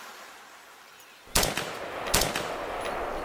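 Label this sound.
gunshot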